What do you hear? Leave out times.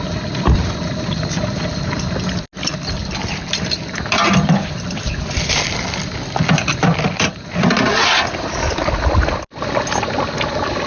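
Mutton stew bubbling and simmering in a large metal pot over a wood fire.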